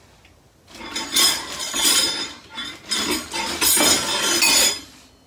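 Thin metal support poles clinking and rattling against each other as they are picked up and handled, starting about half a second in.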